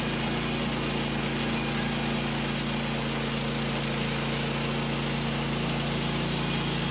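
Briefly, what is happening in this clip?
Gasoline engine of a portable bandsaw sawmill running steadily under load while the band blade cuts lengthwise through a log.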